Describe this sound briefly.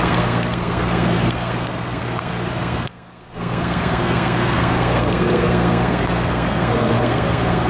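Steady electrical hum and room noise of a shop's equipment, with a few faint clicks.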